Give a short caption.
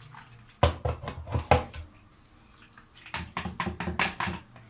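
Blended liquid poured from a blender jug through a plastic mesh sieve into a plastic bowl.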